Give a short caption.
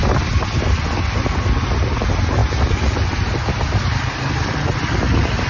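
Wind buffeting the microphone of a moving motorbike: a steady low rumble under an even hiss, as from riding on a wet road in the rain.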